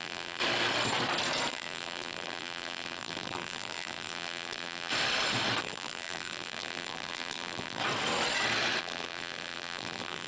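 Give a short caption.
Bolt parts-feeder machine running.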